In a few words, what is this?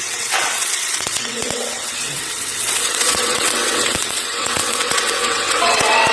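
welding arc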